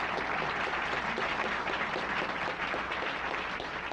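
An audience applauding with many hands, a steady clatter of claps that thins a little near the end.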